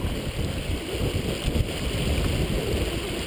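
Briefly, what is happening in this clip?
Strong wind buffeting the microphone in gusts, over the rush and splash of water along the hull of a heeled sailboat sailing hard.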